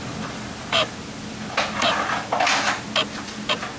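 Typing on an iPhone's on-screen keyboard: about eight faint, short ticks of keystrokes, unevenly spaced, starting about a second in.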